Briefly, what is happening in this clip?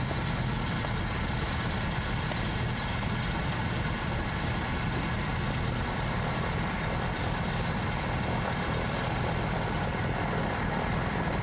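Cessna 310's twin piston engines heard from inside the cabin, a steady drone at low power as the plane slows on the landing rollout and turns off onto the taxiway.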